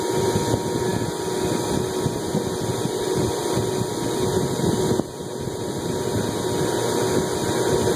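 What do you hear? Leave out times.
KMG-style belt grinder running steadily, its abrasive belt hissing against a CPM 3V steel cleaver blade held on the platen.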